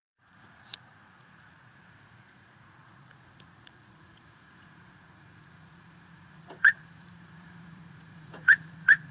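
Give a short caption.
DEI 514N alarm siren chirping.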